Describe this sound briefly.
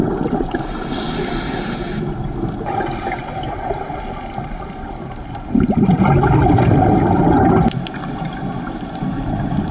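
Scuba diver breathing through a regulator underwater.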